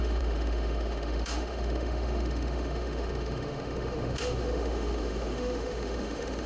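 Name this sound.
sound effects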